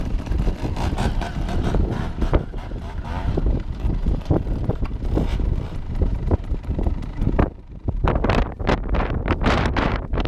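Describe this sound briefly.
Wind buffeting the microphone in irregular gusts, over the running of trials motorcycle engines.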